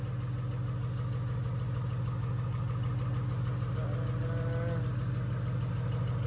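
2018 Ford Mustang GT's 5.0-litre Coyote V8, fitted with an aftermarket cold-air intake, idling steadily under the open hood.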